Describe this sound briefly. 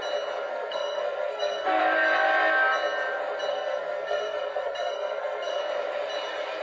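Sound of an EMD GP9 diesel locomotive from the model's LokSound decoder speaker.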